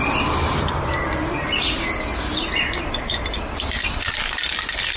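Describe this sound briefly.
Aerosol spray-paint can hissing in short bursts as lines are sprayed onto a wall.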